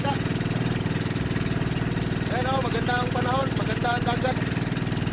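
Small boat's engine running steadily at cruising speed, an even rapid firing rhythm, as the outrigger bangka moves through calm water.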